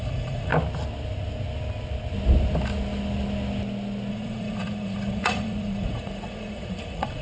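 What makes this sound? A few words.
machine hum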